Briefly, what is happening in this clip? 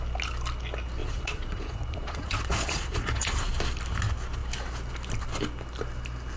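A person chewing and biting into a thin-crust pizza slice close to the microphone: irregular small crunches and mouth clicks over a steady low hum.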